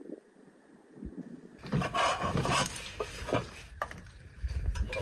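Light knocks, taps and clatter of cookware and utensils being handled on a folding camp table, starting about two seconds in.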